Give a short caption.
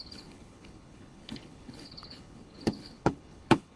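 A machete chopping into a green bamboo pole resting on a log.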